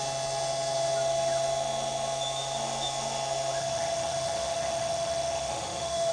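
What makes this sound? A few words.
CNC spindle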